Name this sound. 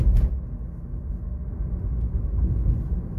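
car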